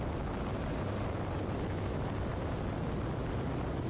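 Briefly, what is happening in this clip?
Moto Guzzi Griso's V-twin engine running steadily while the motorcycle rides along at speed, with wind and road noise rushing over the microphone.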